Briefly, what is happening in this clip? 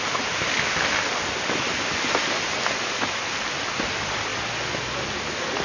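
Steady rushing roar of the Fimmvörðuháls fissure eruption and its flowing lava, with scattered sharp clicks and cracks.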